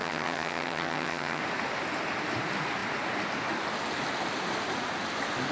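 Fast-flowing river water rushing over rocks, a steady, unbroken rush.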